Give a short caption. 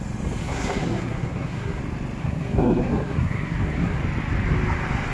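Steady low rumble of a moving road vehicle with wind buffeting the microphone, as heard by a rider in the open air.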